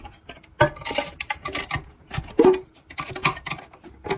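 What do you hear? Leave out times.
Hands working small parts on a workbench: a run of sharp taps, clicks and knocks.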